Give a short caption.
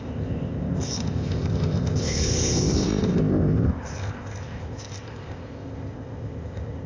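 Spinning reel cranked steadily.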